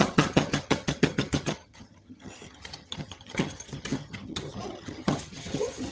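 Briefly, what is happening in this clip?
Cardboard toy box being opened and a clear plastic blister tray handled, crackling and clicking.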